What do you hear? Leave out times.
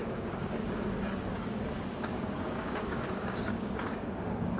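Street traffic noise: nearby motor vehicle engines running with a steady rumble and road noise.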